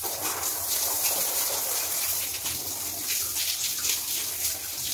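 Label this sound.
shower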